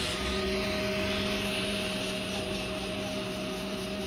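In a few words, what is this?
nail drill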